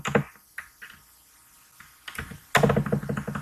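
Typing on a computer keyboard: a quick run of keystrokes at the start, a few single taps, then another quick run in the last second.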